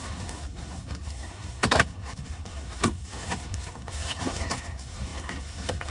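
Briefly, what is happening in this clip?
Cardboard doughnut box being handled and folded shut: scattered rustles, scrapes and light taps.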